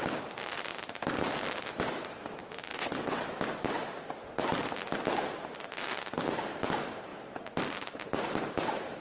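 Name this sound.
fireworks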